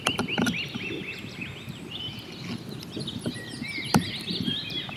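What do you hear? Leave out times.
A knife blade carving a wooden hatchet handle, with scraping shaving strokes and several sharp clicks of the blade on the wood, the clicks the loudest sounds. Birds sing and chirp steadily in the background.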